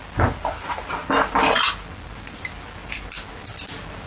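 Light metallic clicks and clinks of a thin steel pick and the small plunger of a Yamaha Autolube two-stroke oil pump knocking together as they are handled. The taps are scattered and irregular, with a short cluster just after the first second and several more in the second half.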